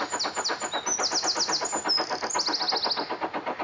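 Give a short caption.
Ex-Port Talbot Railway 0-6-0 saddle tank steam locomotive No. 813 hauling a train, its exhaust beats coming steadily closer.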